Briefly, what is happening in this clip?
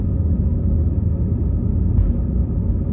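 Steady deep cabin rumble of an Airbus A320neo with Pratt & Whitney PW1100G geared turbofans, heard from inside the passenger cabin.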